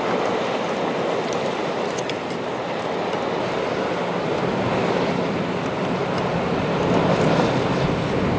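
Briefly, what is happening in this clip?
Storm waves surging and breaking against a concrete seawall in gale-force wind.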